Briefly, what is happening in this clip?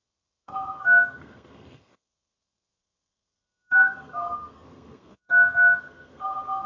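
Telephone keypad touch-tones (DTMF): a dozen or more short two-tone beeps in bursts of two to four, with dead silence between the bursts.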